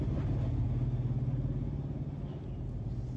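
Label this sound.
vehicle engine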